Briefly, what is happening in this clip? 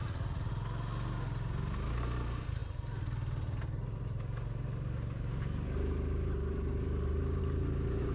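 Motorcycle engine running under way on a badly broken hill road, its note rising and falling with the throttle.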